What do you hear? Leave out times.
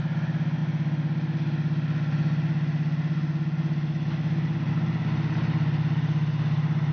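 Class 55 Deltic diesel locomotive 55019, its two Napier Deltic two-stroke opposed-piston engines running hard as it pulls a train past.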